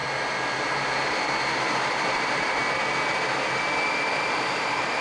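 Jet aircraft engine noise: a steady rush with a thin, high turbine whine held throughout.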